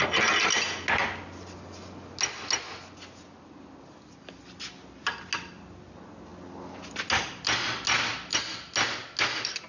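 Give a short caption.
Steel punch clinking and scraping against the stuck lever pin of a rusty VW Beetle pedal cluster clamped in a vise. The short sharp metallic clicks come in clusters.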